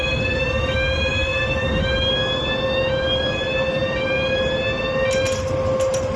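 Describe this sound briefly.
Heavy lifting machinery at work: a diesel engine running under a steady whine.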